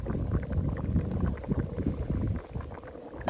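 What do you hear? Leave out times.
Zirvak (plov base of meat and vegetables) bubbling hard in a kazan over charcoal, with a low rumble of wind on the microphone.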